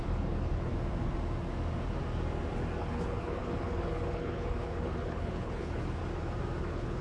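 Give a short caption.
Swimming pool equipment running.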